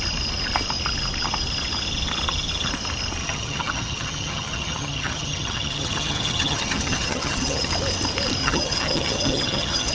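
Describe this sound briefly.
Night insects chirping in a regular repeating pattern over the hiss of a trail camera's microphone, with faint rustling and crunching from wild boar foraging in leaf litter. The sound jumps abruptly a few times where short recordings are joined.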